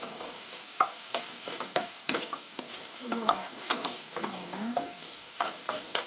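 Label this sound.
stir-frying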